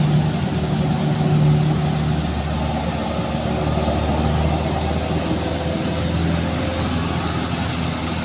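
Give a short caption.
Diesel engine of a light cargo truck running steadily as it climbs a steep grade away from the listener.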